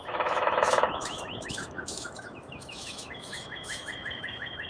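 Small wild birds chirping: a brief trill near the start, then a quick run of short repeated chirps over a thin, steady high note.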